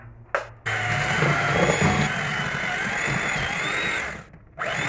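A click, then an electric hand mixer starts just under a second in and runs with a steady whine, its beaters working through cake batter in a steel bowl. It cuts out briefly near the end and starts again.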